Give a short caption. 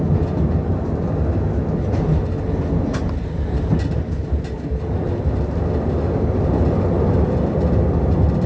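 ÖBB class 1016 electric locomotive running along the track, heard inside the driver's cab: a steady low rumble of running noise.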